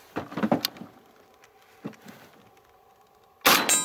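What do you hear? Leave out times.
Inland M1 Carbine, a new-made copy of the WWII carbine, fired from a bench rest. About six sharp shots come at uneven spacing, each with a short ringing tail, and quieter knocks and clicks from the rifle follow. The shooter calls it a rough start for a carbine with reliability problems.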